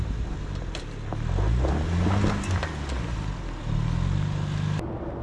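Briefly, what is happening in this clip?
Ford Bronco engine pulling at crawling speed up a rutted dirt trail, its note rising and falling with the throttle, with scattered knocks and crunches from the tyres on dirt and rock.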